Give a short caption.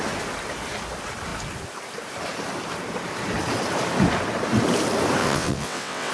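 A sailboat sailing fast through open-ocean swell: water rushing and splashing along the hull, with wind buffeting the microphone.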